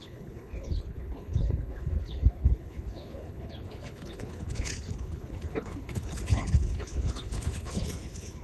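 Dogs running over grass close to the microphone, their paws landing in irregular soft thuds.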